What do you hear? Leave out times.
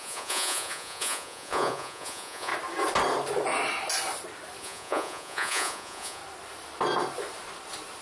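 Irregular knocks, clicks and scrapes of a hard plastic car headlamp housing and hand tools being handled and set down on a wooden table.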